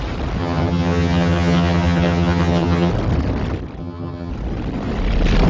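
Rocket launch roar: dense, deep rumbling noise of rocket engines at liftoff. It dips briefly about four seconds in, swells again, and is cut off abruptly just before the end.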